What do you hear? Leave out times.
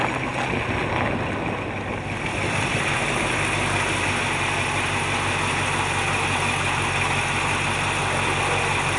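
A 1963 Chevy II's engine running as the car approaches and rolls over gravel, growing louder as it comes close.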